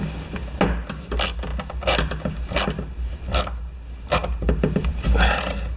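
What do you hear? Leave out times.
A hand tool clicking and scraping against a pressure-washer pump manifold as a stuck valve is worked loose.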